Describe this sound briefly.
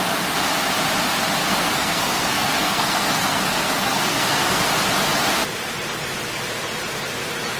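Heavy rain pouring steadily.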